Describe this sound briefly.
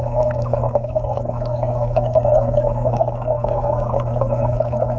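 Water circulation in a waterfall aquarium: a steady, muffled rush of churning water with a low pump hum underneath.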